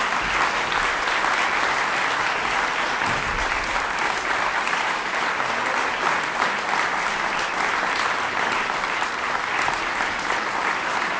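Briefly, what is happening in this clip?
Audience applauding: dense, steady clapping from a seated crowd.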